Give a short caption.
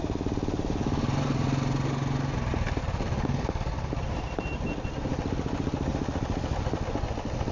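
Royal Enfield Bullet motorcycle engine running steadily on the move, its note changing a couple of times.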